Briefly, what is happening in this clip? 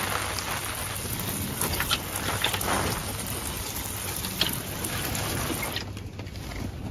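Hand-held spray bottle misting water over trays of seedlings.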